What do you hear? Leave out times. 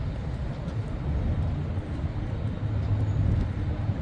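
Steady low rumble of distant city traffic, even throughout with no single vehicle standing out.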